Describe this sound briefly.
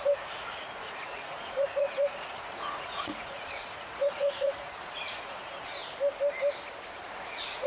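Wild birds calling over a steady background hiss.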